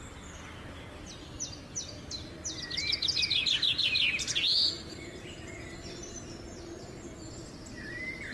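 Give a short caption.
Songbirds singing.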